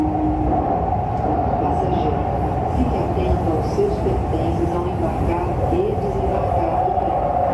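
Metro train running in a tunnel, heard from inside the passenger car: a steady, loud rumble of the wheels and running gear with a continuous hum above it.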